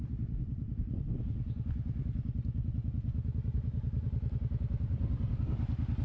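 Engine idling steadily, a low even rumble with a fast, regular pulse.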